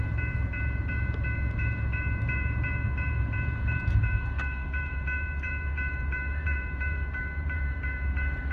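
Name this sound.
freight train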